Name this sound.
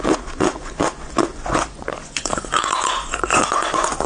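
chewing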